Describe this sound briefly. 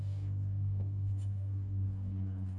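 An engine running steadily.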